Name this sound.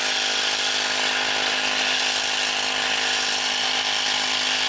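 power sprayer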